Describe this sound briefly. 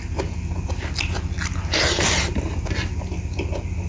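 Close-up chewing and biting as a man eats braised goat feet off the bone.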